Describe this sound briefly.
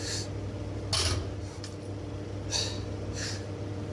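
A barbell loaded to 240 lb touching down on the floor at the bottom of each deadlift rep.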